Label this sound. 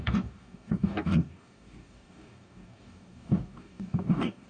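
kitchen knife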